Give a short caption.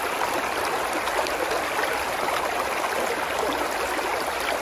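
Small, shallow woodland brook babbling steadily over rocks and riffles.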